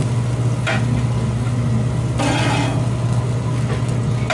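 Burger patties sizzling on a gas grill over a steady low hum, with a metal spatula clicking against the grill grates about a second in and again near the end, and a short scrape about halfway through.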